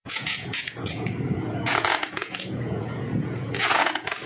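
Brown packing tape pulled off its roll in three loud, crackly rips and wrapped round a perforated steel casting flask, taping up the flask before it is filled with investment.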